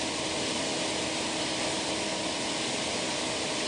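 Thickness planer running with its Tersa-knife cutterhead spinning, a steady, unchanging machine drone with a constant hum.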